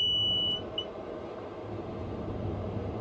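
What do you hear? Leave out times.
Inside the cab of a Case IH 2188 combine: a sharp click.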